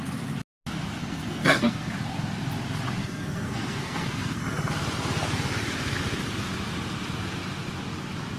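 Steady outdoor background rumble and hiss, cut off briefly by a short dropout near the start, with one brief sharp sound about one and a half seconds in.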